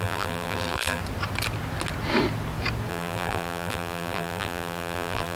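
Dry twigs and kindling being handled and snapped, with one sharp snap about half a second in and a few lighter snaps and clicks after it.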